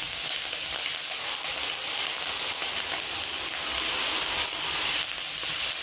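Stir-fry of tempeh, lamtoro (petai cina) seeds and green chillies sizzling steadily in a hot wok.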